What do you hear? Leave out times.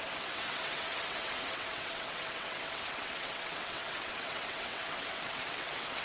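Loud steady hiss with two faint steady whines in it, one high and one lower.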